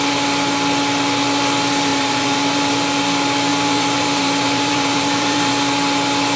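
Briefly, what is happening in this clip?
Steady hiss of a TIG arc during a root pass on carbon steel pipe, under a constant machine hum from the running welding equipment.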